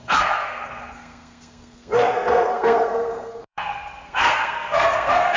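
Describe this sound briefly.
Dogs barking repeatedly in loud clusters, each bark ringing on in the echo of a hard, tiled room, with a faint steady low hum underneath.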